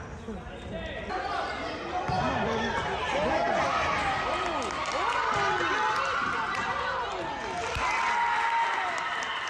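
Indoor basketball game: a basketball bouncing on the hardwood court and sneakers squeaking, over spectators' voices, which grow louder about eight seconds in.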